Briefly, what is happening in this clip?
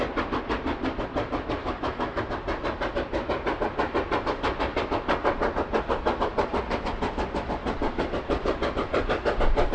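Steam locomotive working hard, its exhaust beating in a rapid, even rhythm and growing gradually louder.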